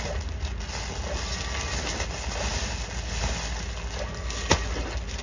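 Plastic garment bags rustling and crinkling as bagged clothes are rummaged through on a stack, with one sharp click near the end.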